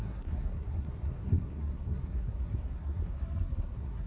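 A car's engine and tyres give a low, steady rumble as the car moves slowly, heard close to the ground, with one short dull thump about one and a half seconds in.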